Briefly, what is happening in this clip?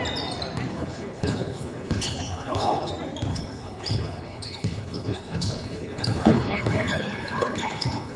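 Indoor basketball game: the ball bouncing on the wooden court among many short knocks, with players and onlookers calling out, all echoing in a large gym.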